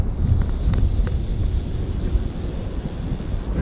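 Shallow river water flowing and rippling, under a high, steady buzz that starts just after the beginning and stops shortly before the end.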